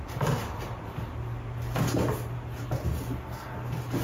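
Small cardboard box bumped and scraped about on a tile floor by a playing kitten: a few soft knocks, the loudest about half a second in and about two seconds in, over a faint steady low hum.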